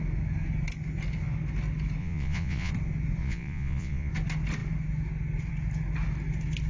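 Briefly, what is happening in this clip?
Blue packing tape being peeled off a new Epson EcoTank printer while its plastic tray and covers are handled: scattered light clicks, crackles and tearing over a low steady hum.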